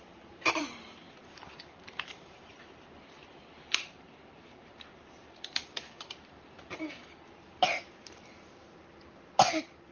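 Sticker sheets and a paper play board being handled: a scattered series of short, sharp paper crinkles and taps as stickers are peeled off and pressed down, the loudest one near the end.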